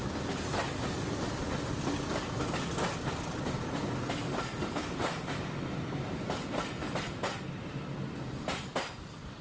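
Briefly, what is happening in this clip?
A diesel-hauled train running past, wheels clicking over rail joints.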